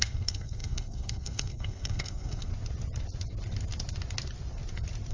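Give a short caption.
Wood logs burning in a fireplace, crackling with irregular sharp pops and snaps over a steady low rumble.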